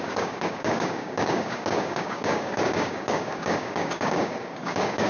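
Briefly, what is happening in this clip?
Aerial fireworks display: a dense barrage of bangs and crackling.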